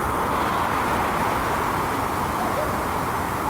Contención Island Day 33 outer northwest - Walking to the sounds of Contención Island Day 33 Saturday February 6th
The Drive Westfield Drive Parker Avenue Brackenfield Road Meadowfield Road Brierfield Road
At a crossroads
pigeons surf the gusting wind
spilling across the skyline
Rooftop perched
pigeons
magpie
ariels substitute for tree tops
England, United Kingdom, 6 February 2021, 10:47